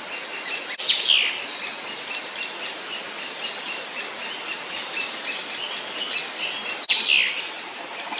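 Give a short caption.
Woodpecker nestlings begging from inside the nest hole.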